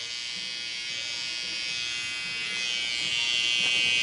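Electric hair trimmer buzzing steadily as it edges up a hairline, growing louder toward the end.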